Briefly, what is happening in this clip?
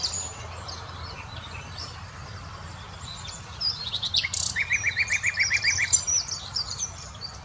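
Common nightingale singing: separate phrases with pauses between them, several a fast run of repeated notes.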